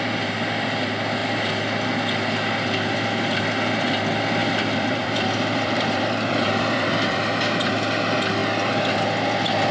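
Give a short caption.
AGCO RT120 tractor running steadily under load, driving a New Holland 570 small square baler through its PTO as the baler picks up and bales wheat straw; the engine and baler machinery run together without a break.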